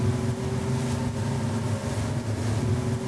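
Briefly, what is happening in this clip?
Outboard-powered boat running underway: a steady engine note with a hiss of wind and water over it.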